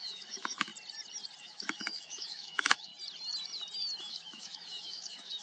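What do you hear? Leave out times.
Dense chorus of small birds chirping and twittering on and on.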